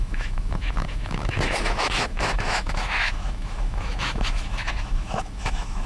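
Close rustling and scraping near the microphone inside a car's cabin, over a low steady rumble from the slowly rolling car. The rustling is loudest from about one and a half to three seconds in.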